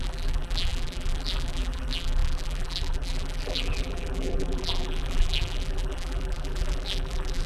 Aukštadvario seniūnija, Litauen - Lithuania, farm house, morning time
At a farmhouse in the Lithuanian countryside in the morning time. The sounds of bird communication, a mellow morning wind coming uphill from the fields, humble bees in a nearby tree passing by - no cars, no engines
international sound ambiences - topographic field recordings and social ambiences